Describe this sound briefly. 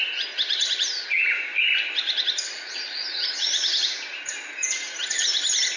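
A busy chorus of many birds chirping and singing, with quick rising and falling whistled notes overlapping without a break.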